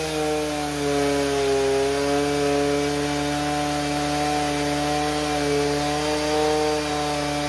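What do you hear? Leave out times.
Gas chainsaw cutting into a block of wood, its engine held at steady high revs under load.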